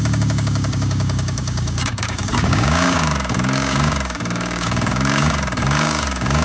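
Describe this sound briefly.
2005 Chrysler Pacifica V6 cold-starting after sitting a week.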